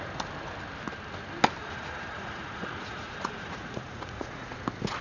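Tennis rally: sharp pops of racket strings hitting the ball, the loudest about one and a half seconds in, with fainter hits and bounces from the far end of the court and a quick cluster of them near the end.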